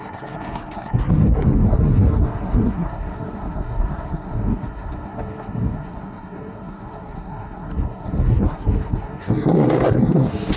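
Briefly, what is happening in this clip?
Tractor-mounted hydraulic rotary tiller tilling soil and shredding weeds, over the steady hum of the tractor engine and hydraulics.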